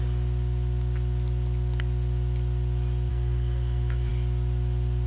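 A steady low hum with a few faint ticks scattered through it.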